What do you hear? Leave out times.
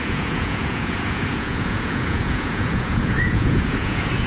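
Flash floodwater rushing steadily through a yard and street, a continuous noisy rush with a low rumble under it.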